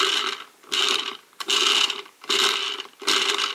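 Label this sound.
toy gear crank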